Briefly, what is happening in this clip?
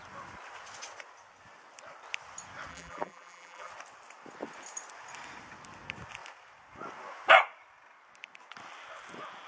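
Dogs barking and yipping now and then.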